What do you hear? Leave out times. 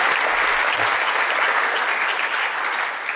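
Auditorium audience applauding.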